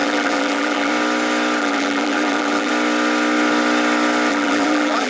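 A boat's motor running at a steady speed, holding an even pitch throughout.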